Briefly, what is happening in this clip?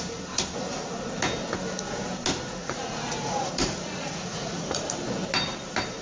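Cleaver chopping through chicken: a string of sharp, irregularly spaced chops, about fifteen in all, over a steady background noise.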